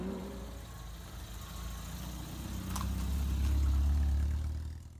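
A car engine running steadily with a low rumble, swelling somewhat past the middle and then fading out near the end, with a single brief click about three seconds in.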